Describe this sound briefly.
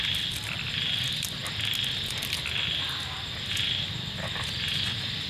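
Night chorus of frogs and insects.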